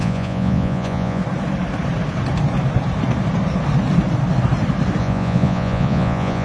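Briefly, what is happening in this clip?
Miniature 7.25-inch gauge train running along the track, its locomotive and wheels on the rails making a steady running noise with a few faint clicks.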